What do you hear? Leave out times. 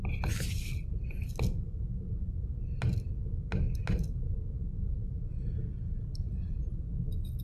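Metal scoopula scraping and clicking against containers while scooping small crystals of copper(II) sulfate pentahydrate.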